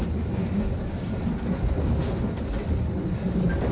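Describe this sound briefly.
Steady low rumble of a passenger train carriage running on the track, heard from inside the business-class coach of the Malabar train.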